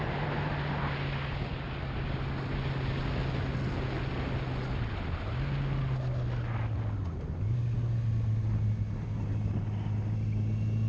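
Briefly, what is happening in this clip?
Motorcycle engine running under way, its note wavering with the throttle, with wind rushing over the microphone.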